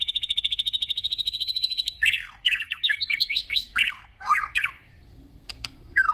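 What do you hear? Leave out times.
White-rumped shama calling: short harsh chattering notes and series of sharp 'tạch' clicks.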